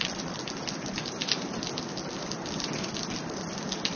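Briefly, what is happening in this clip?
Steady rain falling, with a dense patter of single drops dripping over an even hiss.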